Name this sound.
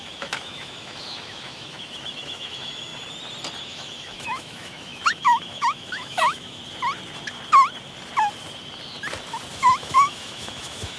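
albatross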